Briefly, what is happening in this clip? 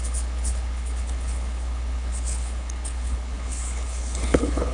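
Pencil writing on paper: a run of faint, short scratching strokes.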